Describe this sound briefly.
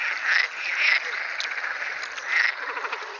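Frogs croaking in a wetland chorus, with a handful of louder calls standing out over a steady background of calls.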